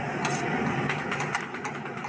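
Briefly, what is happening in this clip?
Large steel spoons scraping and clicking against a wide flat steel griddle as masala sweet corn is tossed and mixed. The sharp irregular clicks sit over a steady low hum.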